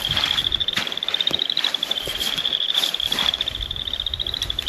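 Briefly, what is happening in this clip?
Frogs trilling in a marsh.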